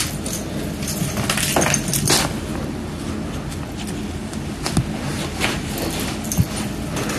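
A cat playing with a wand toy: rattling clicks and scuffles as it pounces and grabs, with a dense cluster about one and a half seconds in and scattered lighter ones later.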